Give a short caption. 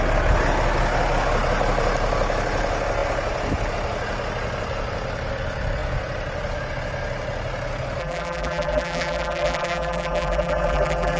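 Volvo FH 420 truck's 13-litre six-cylinder diesel idling steadily, its loudness rising and falling as the microphone moves around the truck, with a few faint clicks.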